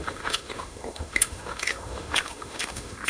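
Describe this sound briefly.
Close-miked ASMR eating sounds of a man eating a mutton curry and rice meal by hand.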